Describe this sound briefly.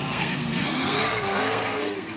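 Drift car engines revving hard, the pitch repeatedly climbing and dropping, with tyres squealing as the cars slide.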